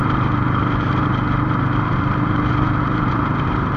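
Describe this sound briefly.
Cruiser motorcycle engine running steadily at an even pitch while the bike is ridden along a city street.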